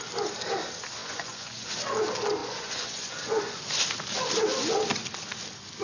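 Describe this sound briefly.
A dog barking repeatedly in short bursts, with rustling and a few sharp clicks as a man is handcuffed on the ground.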